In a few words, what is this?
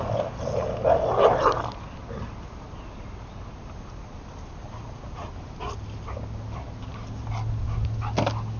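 dog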